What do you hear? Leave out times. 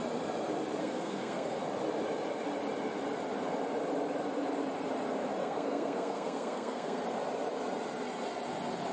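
EP07 electric locomotive hauling a train of passenger coaches through the station.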